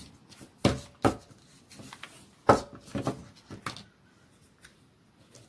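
Craft pieces and a clear plastic globe handled on a hard tabletop: about half a dozen sharp taps and knocks between a half and three and a half seconds in, the loudest near the middle.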